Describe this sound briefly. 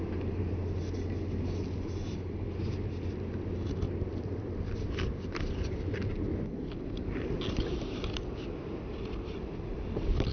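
Waves washing and breaking over jetty rocks, a steady low rumble of surf, with a few sharp clicks.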